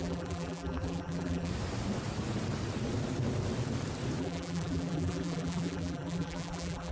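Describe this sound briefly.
Rain falling steadily with a long roll of thunder.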